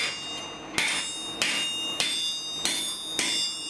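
A hand hammer strikes a punch held on red-hot steel on an anvil. There are six blows, a little over half a second apart, and each leaves a bright metallic ringing that carries on until the next.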